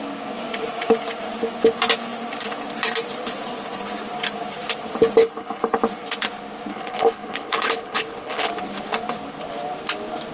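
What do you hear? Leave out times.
Scattered light plastic clicks and taps as small Ranger Archival Ink mini pad cases are opened and shut and a clear acrylic stamp block is pressed onto the pads and cardstock on a wooden table.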